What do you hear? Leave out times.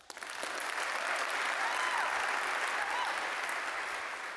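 Audience applause in an auditorium.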